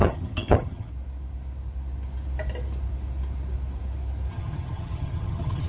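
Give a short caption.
Shrimp frying in a wok over a gas burner: a steady burner rush with sizzling, broken by sharp metal clicks and knocks against the wok as the shrimp are stirred.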